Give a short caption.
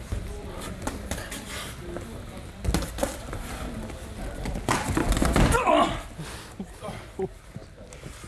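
Gloved punches and shin-guarded kicks landing during stand-up sparring: a scattering of short thuds and slaps.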